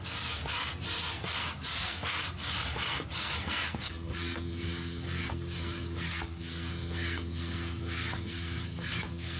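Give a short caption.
Insects trilling in steady, unbroken high tones.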